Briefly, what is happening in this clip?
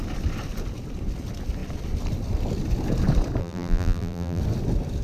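Wind buffeting the microphone of a camera on a moving electric mountain bike, with knocks and rattles from the bike running over rough trail.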